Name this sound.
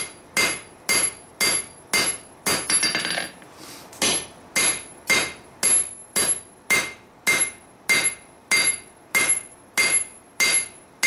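hammer on anvil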